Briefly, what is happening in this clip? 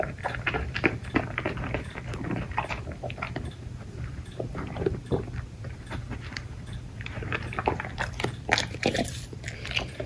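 Basset hound chewing romaine lettuce: faint, irregular crisp crunching bites with wet mouth sounds.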